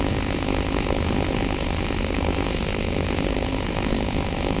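Steady electrical mains hum with a buzzy edge, over a constant hiss; nothing else sounds.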